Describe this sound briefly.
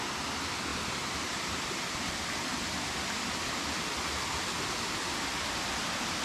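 Steady, even rush of running water, a constant hiss.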